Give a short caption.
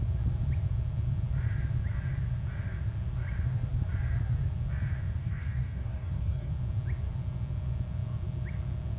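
Steady low rumble of wind on the outdoor microphone.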